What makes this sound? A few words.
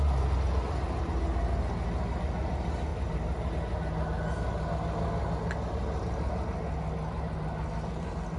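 truck engine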